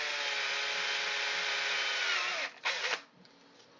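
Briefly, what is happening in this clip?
Handheld power drill with a twist bit boring a hole through a small plastic model seat.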